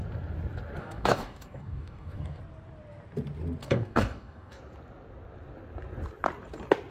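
A Onewheel board rolling over pavement, picked up by a handheld phone: a steady low rumble broken by several sharp clicks and knocks.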